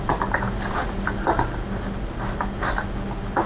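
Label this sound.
computer mouse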